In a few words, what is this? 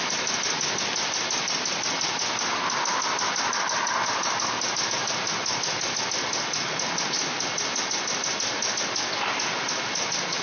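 insect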